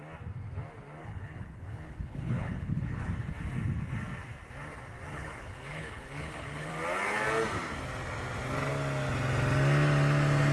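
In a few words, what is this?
snowmobile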